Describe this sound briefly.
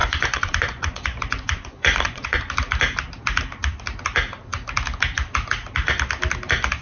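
Steady fast typing on a Keychron Q1 custom mechanical keyboard with a brass plate, lubed Tealio V2 linear switches and MT3 keycaps: a dense stream of key clacks broken by a few brief pauses.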